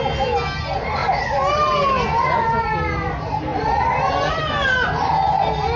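High-pitched children's voices with a toddler crying and fussing, mixed with chatter.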